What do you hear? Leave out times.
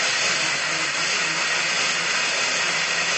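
BMX bike's rear tyre spinning against the roller of a simple stationary trainer as the bike is pedaled: a steady whirring rush.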